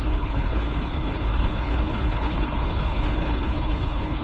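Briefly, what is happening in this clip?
Motorcycle running at a steady speed on the road, with an even engine note over a strong low rumble.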